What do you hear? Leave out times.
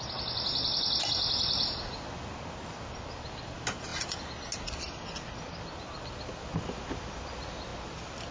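Scattered light clinks and taps of cooking utensils and dishes.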